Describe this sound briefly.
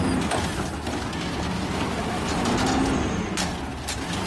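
Natural-gas-powered automated side-loader garbage trucks running, their hydraulic arms lifting and dumping trash carts, with repeated loud bangs and clanks as the carts hit the hopper and are set back down over a steady engine hum.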